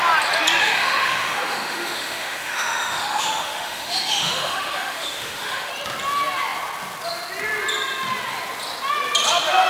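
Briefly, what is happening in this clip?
Sounds of a basketball game on a gym's hardwood court: the ball bouncing, shoes squeaking and players' and spectators' voices echoing in the hall.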